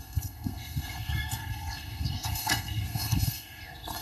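Garden hoe dragging and scraping loose, composted soil over planted sweet potatoes in uneven strokes, with one sharp click about two-thirds of the way in.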